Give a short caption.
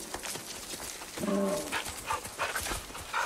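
A dog makes faint, short calls.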